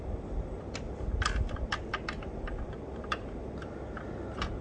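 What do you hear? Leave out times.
Small clicks and taps of fingers handling a 1:18 die-cast model Lamborghini Diablo SV and opening its front hood.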